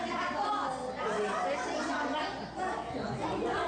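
Speech and chatter from several people talking at once.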